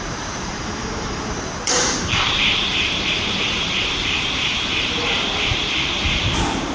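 A sudden loud clunk about one and a half seconds in, then the overhead crane's electric warning buzzer sounding in rapid even pulses for about four seconds before cutting off, while the crane travels with its load.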